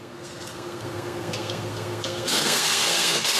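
Power wrench run in two bursts on the front strut-to-knuckle bolt, the first about a second long and the second shorter, over a steady hum that swells over the first couple of seconds.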